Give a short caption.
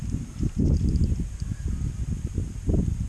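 Wind buffeting an action camera's microphone on an open kayak.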